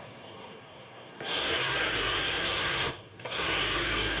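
Sewing machine stitching a seam that joins petticoat panels. It runs in two bursts: the first starts about one and a half seconds in and lasts about a second and a half, then after a brief stop it runs for about another second.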